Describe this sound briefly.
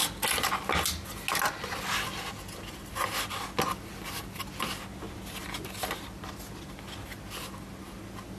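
A blade drawn through leather along a steel rule.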